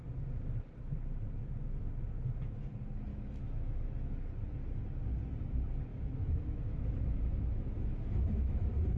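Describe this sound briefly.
MTR Island Line M-Train electric multiple unit heard from on board.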